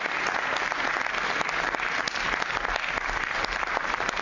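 Audience applauding: dense, even hand-clapping.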